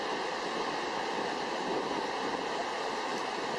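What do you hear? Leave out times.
Water pouring down a dam spillway in a heavy discharge: a loud, steady rushing.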